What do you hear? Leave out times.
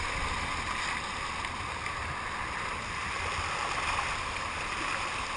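Steady rush and splash of water along a moving sea kayak's hull and bow wave, with a few short low thumps.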